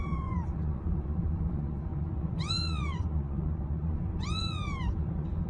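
Kitten meowing: four high calls about two seconds apart, each rising then falling in pitch.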